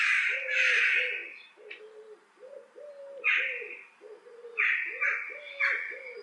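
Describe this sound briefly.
Crows cawing.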